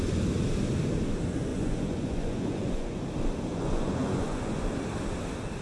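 Ocean surf breaking and washing up the beach, with wind buffeting the microphone as a low rumble.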